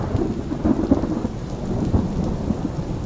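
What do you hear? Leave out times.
Thunderstorm: thunder rumbling continuously over steady rain.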